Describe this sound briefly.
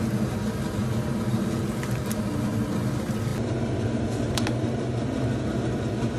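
Water at a rolling boil in a stainless steel pot on a gas stove: steady bubbling with a low rumble, and a few light clicks.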